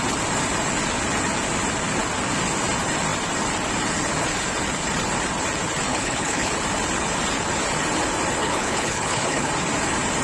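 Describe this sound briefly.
Indian Railways passenger train running at speed, heard from inside a coach at an open barred window: a steady, loud rushing rumble of wheels on the rails and air past the coach.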